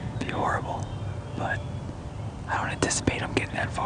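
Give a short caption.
A man whispering, soft and breathy, with short pauses between phrases.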